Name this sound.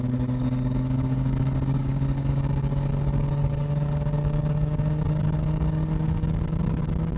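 car engine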